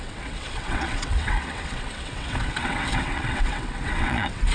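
Low, muffled rumble and wind noise from an enduro motorcycle moving slowly over rough forest ground, picked up on a helmet-mounted camera, with a couple of short knocks near the end.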